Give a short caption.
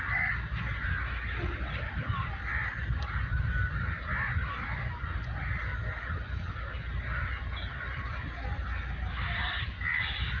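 Crows cawing in scattered calls.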